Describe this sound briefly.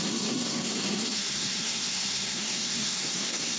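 Steady hiss of steam escaping from a standing steam locomotive.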